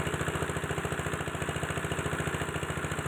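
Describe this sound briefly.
An 8.5 hp diesel engine driving a multi-purpose chopper-grinder with screens, running steadily and loudly at working speed.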